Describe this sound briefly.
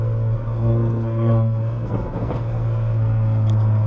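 Honda Accord 1.5-litre turbo four-cylinder's straight-through exhaust, downpipe and front pipe with resonator and muffler deleted, droning loudly inside the closed cabin under acceleration.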